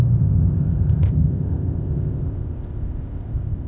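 Stock exhaust of a Ram 1500 pickup heard from inside the cab with the windows up while driving: a steady low drone under throttle. A little over a second in, the drone drops in pitch and eases off into a quieter rumble.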